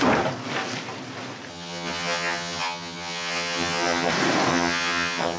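Plastic wrapping crinkling and rustling as a heavy roll of artificial turf is unwrapped and handled, with small crackles throughout.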